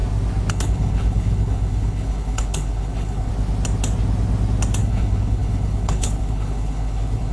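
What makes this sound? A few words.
rooster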